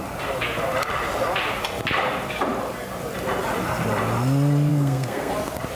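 A man's low, drawn-out hum, held for about a second and a half with its pitch rising and falling, comes in past the middle over a faint murmur of voices in the room.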